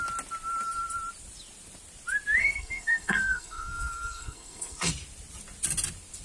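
A person whistling a tune, holding single notes and sliding between them. A single sharp knock comes about four and a half seconds in, followed by a few lighter knocks near the end.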